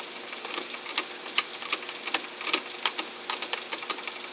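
A dozen or so faint, irregular small clicks of a screwdriver turning a receptacle terminal screw, tightening a phase wire down under its plate.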